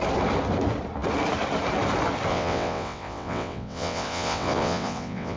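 Plastic mailer bag and clear plastic wrapping crinkling and rustling as they are handled, in uneven bursts with a louder rustle about a third of half a second in and another just before the end.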